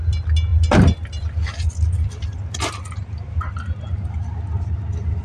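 Handling noise and clatter: a loud thump about a second in, a sharper knock about two seconds later, and small clinks, over a steady low rumble.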